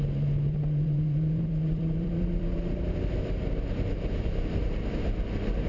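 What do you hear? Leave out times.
Nissan 300ZX Z32 twin-turbo V6 at speed, heard from inside the cabin.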